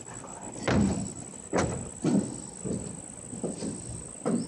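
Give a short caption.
Knocks and thumps of square hay bales being shifted on a pickup bed and trailer.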